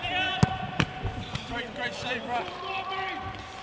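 A football being kicked: two sharp thuds about half a second apart, about a second in, with players shouting and calling on the pitch throughout.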